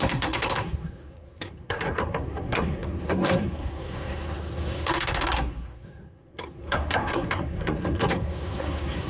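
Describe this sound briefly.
Hand socket ratchet working a seized, fine-threaded nut off slowly.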